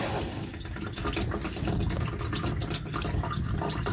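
Used engine oil draining from the oil pan's drain plug and pouring into a plastic tub, a faint trickle with many small irregular drips and splashes.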